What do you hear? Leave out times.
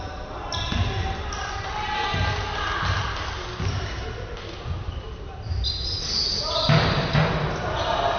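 Basketball game on a wooden indoor court: the ball bouncing on the floor, short squeaks of sneakers, and players calling out, in a hall with echo.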